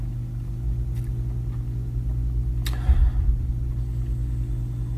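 A low steady hum in the room, with a single sharp click and a brief low thump about three seconds in.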